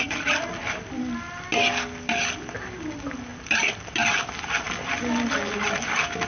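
Metal spatula scraping and knocking against a wok while stirring scrambled egg, with several sharp clanks in the middle.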